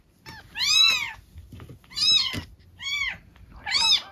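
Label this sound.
kitten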